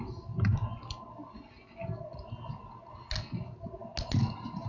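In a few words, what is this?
clicks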